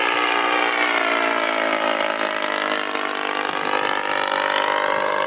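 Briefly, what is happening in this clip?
Four-stroke O.S. 120 glow engine of a radio-controlled Tiger Moth biplane running steadily in flight at just under half throttle.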